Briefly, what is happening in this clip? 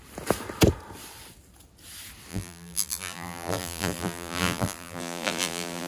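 Close handling sounds as a plastic plate and fork are picked up off the snow: a series of sharp clicks and knocks with clothing rustle.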